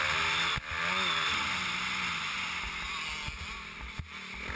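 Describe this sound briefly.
Motocross dirt bike engine revving up and down as it is ridden hard around a dirt track, the pitch climbing through the gears and falling again, with the throttle shut off briefly a few times for corners and jumps.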